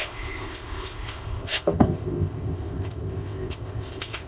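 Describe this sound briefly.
Scattered sharp clicks and knocks of a camera tripod being unfolded by hand, its legs, leg braces and plastic clips clacking as they are pulled open, over a steady low hum.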